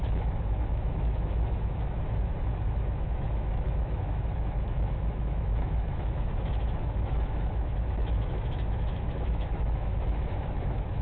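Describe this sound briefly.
Heavy truck's diesel engine and road noise heard from inside the cab while cruising at highway speed: a steady, loud, low rumble that does not change.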